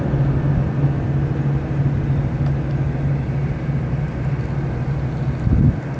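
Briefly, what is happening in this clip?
Steady low mechanical hum with outdoor background noise.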